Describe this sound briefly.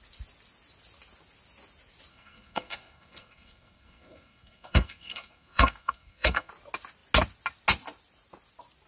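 Sharp knocks or strikes in two runs.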